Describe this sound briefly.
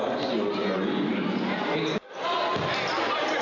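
A basketball being dribbled on a gym floor amid steady crowd chatter echoing in a large hall.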